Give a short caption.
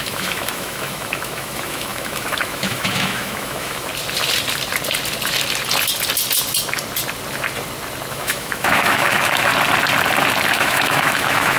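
Pollack stew bubbling at a boil in a wide pot, a steady bubbling hiss with scattered small pops.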